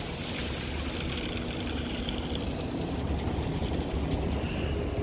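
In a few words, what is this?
water hose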